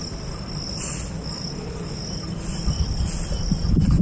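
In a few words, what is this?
insects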